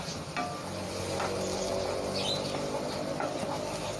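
Spatula stirring and scraping a thick flower-and-garlic paste around a nonstick pan, with a faint sizzle of the mustard oil as the raw paste is dried out. The spatula knocks sharply against the pan a few times.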